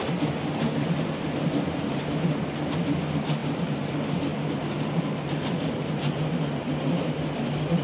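Berlin U-Bahn small-profile train rolling along a steel elevated viaduct: a steady low rumble with a few faint clicks.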